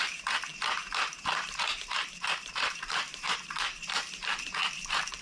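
Hand pepper mill grinding peppercorns, a short rasping crunch with each twist, about four a second, stopping near the end.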